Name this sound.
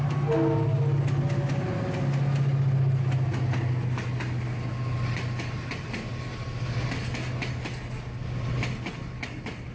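diesel locomotive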